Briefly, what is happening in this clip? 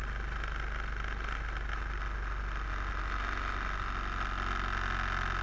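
Piston engine and propeller of a small single-engine aerobatic plane running steadily in flight.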